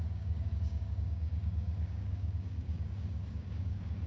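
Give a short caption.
Union Pacific diesel-electric freight locomotives running in a multi-unit consist as the train approaches and passes.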